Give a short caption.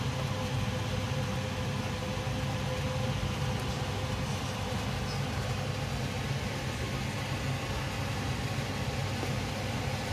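Steady low rumbling hum over a pot of sinigang (shrimp and cabbage soup) at a rolling boil on a stove.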